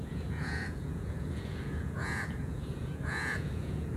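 Crows cawing, about four short caws spaced roughly a second apart, over a steady low background hum.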